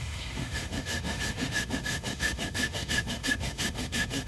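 Hand saw cutting through a dormant fig trunk in fast, even strokes, about five a second, starting about half a second in. A thin high steady note runs along with the strokes.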